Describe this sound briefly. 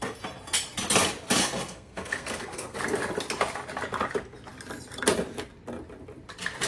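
Kitchen utensils and cutlery clinking and rattling as they are rummaged through and lifted out of a wooden drawer, in irregular clattering spells with brief pauses.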